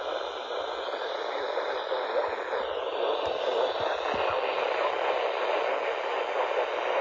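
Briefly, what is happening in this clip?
Midland NOAA weather radio hissing with static.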